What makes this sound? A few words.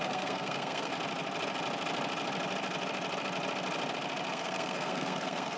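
serger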